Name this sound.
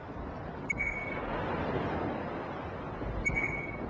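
sound effects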